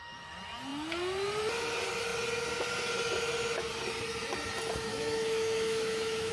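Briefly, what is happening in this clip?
AIRSEE cordless handheld vacuum cleaner switched on.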